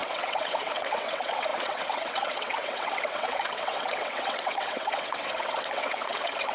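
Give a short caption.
Shallow stream of water trickling and splashing over rocks beneath ice, with a small spill of water falling from under the ice. A steady, even flow dotted with many small plops and splashes.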